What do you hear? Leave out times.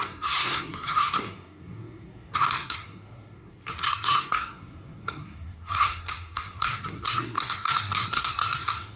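Stainless steel murukku press being handled: a metal clink.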